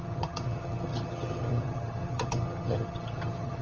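A few faint computer clicks, two of them quick doubles, over a steady low electrical hum.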